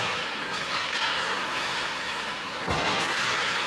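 Ice hockey skates scraping on the ice under a steady hiss, with a few light stick-and-puck clicks and one loud, sudden thud against the rink boards about three seconds in.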